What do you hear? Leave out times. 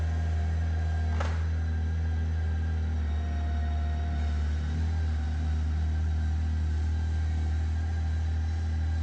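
BMW K1600 bagger's inline-six engine running at a steady idle.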